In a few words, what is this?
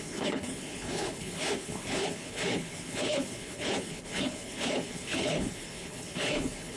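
cordless drill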